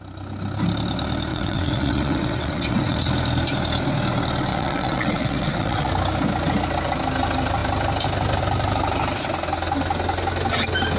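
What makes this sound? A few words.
tractor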